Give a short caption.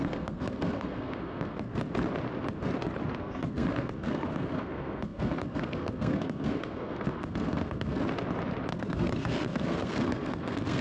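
Aerial fireworks display: shells and rockets bursting in quick succession, many sharp bangs over a continuous rumble and crackle.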